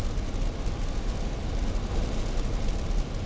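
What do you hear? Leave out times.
Car driving along a highway, heard from inside the cabin: a steady low rumble of engine and tyre noise.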